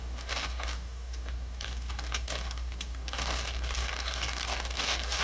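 Light, irregular clicking of plastic coins shifting against each other inside a sealed plastic bag as it is handled, with faint crinkling of the bag; the clicks come more often in the second half. A low steady hum runs underneath.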